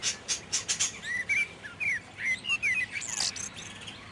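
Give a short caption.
Budgerigars chattering.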